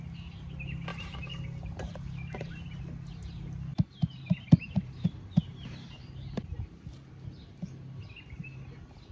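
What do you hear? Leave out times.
Birds calling on and off over a steady low hum.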